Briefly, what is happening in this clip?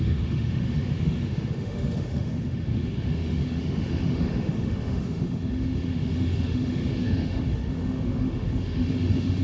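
DB Intercity passenger coaches rolling past at close range: a steady rumble of wheels on rail.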